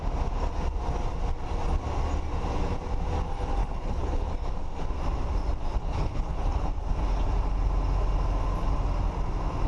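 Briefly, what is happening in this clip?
Mercedes-Benz city bus under way, heard from the driver's cab: a steady, low diesel engine rumble mixed with road and rain noise.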